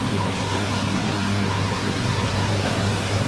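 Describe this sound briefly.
Steady low mechanical hum with hiss, like a motor or fan running.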